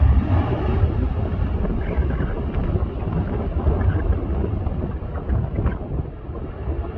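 Wind buffeting the phone's microphone, a gusty low rumble over a steady rushing noise.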